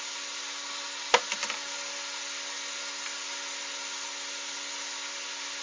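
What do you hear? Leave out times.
Paintbrush working paint onto a cast-metal pump cover and pulley.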